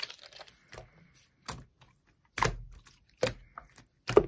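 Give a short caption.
Clear slime being stretched, folded and squished by hand, with a dense, irregular run of sharp wet clicks and pops.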